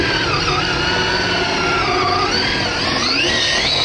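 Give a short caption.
Radio-controlled rock crawler's electric motor and gearbox whining, the pitch rising and falling with the throttle and stopping and starting in short breaks.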